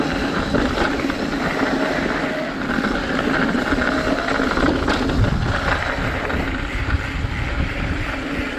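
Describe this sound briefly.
Mountain bike riding a dirt trail, heard from a GoPro action camera: tyres rolling and the bike rattling under a steady wavering hum.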